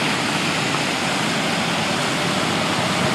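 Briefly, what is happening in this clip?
Storm overwash seawater rushing across a flooded road, a steady hiss.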